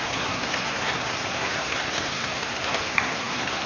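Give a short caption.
Steady rain falling on trees and garden foliage, an even hiss scattered with the ticks of individual drops.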